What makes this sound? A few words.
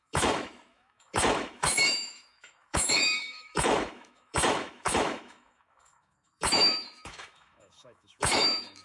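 pistol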